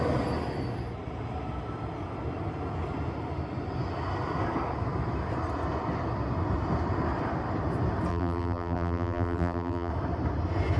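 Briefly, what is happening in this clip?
Low-floor city trams running along street tracks, a low rumble mixed with street traffic.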